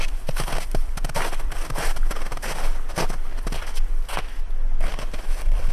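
Footsteps walking on snow: an irregular run of steps, about two to three a second. Wind rumbles on the microphone underneath.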